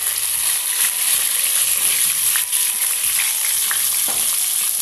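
Eggplant slices sizzling as they fry in hot mustard oil in a kadai: a steady hiss with a few faint pops.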